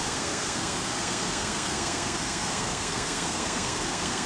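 Fast-flowing river water rushing, a steady loud wash of noise with no pitch.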